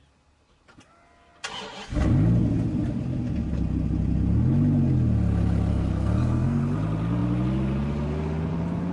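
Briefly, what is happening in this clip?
A few clicks.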